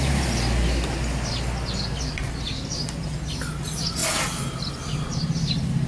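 Small birds chirping repeatedly over a steady low rumble, with one short noisy burst about three and a half seconds in.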